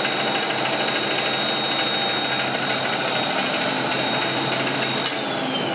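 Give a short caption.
Motenergy ME1004 DC electric motor of a converted John Deere 214 garden tractor, run on 36 volts, running steadily with a high whine. The drive belts and transmission turn with it because the clutch is not in and locked.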